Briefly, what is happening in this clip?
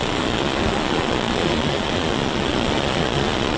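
Steady rushing roar of airflow and a small jet turbine, heard from a camera mounted on an RC turbine jet as it comes in to land and rolls out on the runway.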